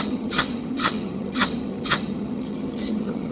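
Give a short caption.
Cold welding machine firing repeated pulses as it tacks filler wire into a gap in a tube joint.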